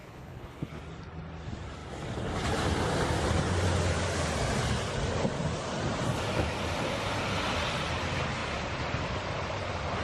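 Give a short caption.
A 4x4 ute's engine running as it comes up to the bog hole.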